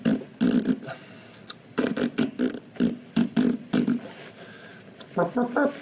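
A man making mouth noises: a quick run of pops and smacks, then about a second and a half of short, pitched, horn-like toots.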